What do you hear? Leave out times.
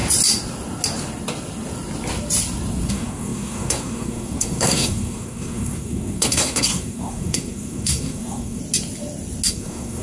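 Metal kitchen tongs clinking and knocking against the sides of an enamel pot while turning mushroom pieces in water, about a dozen irregular clicks.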